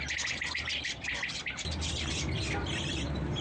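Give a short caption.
A flock of budgerigars chattering, many short chirps and squawks overlapping without pause.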